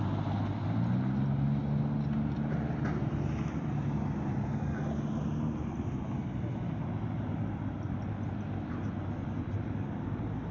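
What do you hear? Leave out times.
Street traffic with a large vehicle's engine running close by.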